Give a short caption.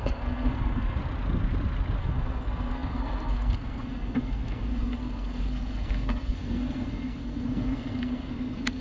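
Bicycle riding along a canal towpath, heard through a GoPro's microphone: a steady rumble of wind on the microphone and tyres rolling, with scattered light clicks and rattles.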